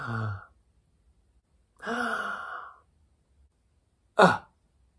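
A man's breathy sighs: one falling in pitch at the start and a second about two seconds in, then a short sharp intake or exhale of breath near the end.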